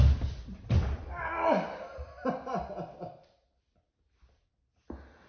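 A person falling onto a hardwood floor: a run of heavy thuds and bumps, followed by a voice letting out several falling groans or cries.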